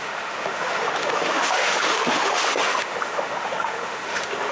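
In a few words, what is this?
fish splashing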